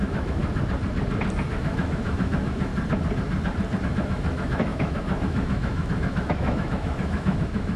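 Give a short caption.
BR Standard Class 5 4-6-0 steam locomotive No. 73156 working, heard from its cab.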